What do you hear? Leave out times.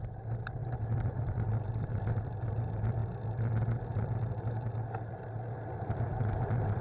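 Wind rushing over the microphone of a camera mounted on a road bike's handlebars, with tyre and road noise as the bike rolls along asphalt.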